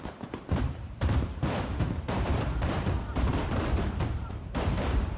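A barrage of fireworks and firecrackers going off in rapid succession: a continuous dense crackle, with louder volleys of bangs breaking in every second or so.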